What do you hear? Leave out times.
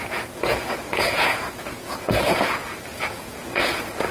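A hand kneading soft, sticky bread dough in a glass mixing bowl.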